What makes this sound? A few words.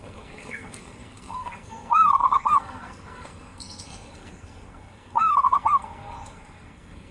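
dove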